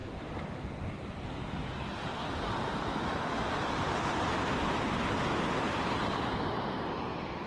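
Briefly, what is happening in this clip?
Ocean surf breaking and washing up a sand beach, with wind buffeting the microphone.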